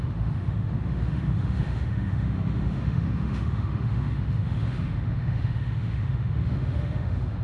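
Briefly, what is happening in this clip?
Steady low engine rumble from a running motor vehicle, unchanging throughout with no revving.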